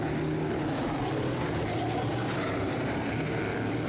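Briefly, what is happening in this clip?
Sportsman dirt modified race cars running laps on a dirt oval, heard as a steady, blended engine drone of several cars with no single car standing out.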